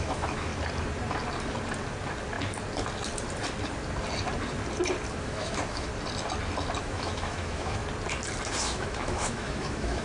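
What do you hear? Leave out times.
Close-miked eating sounds: chewing with many small wet mouth clicks and smacks as fried rice and siomai are eaten by hand.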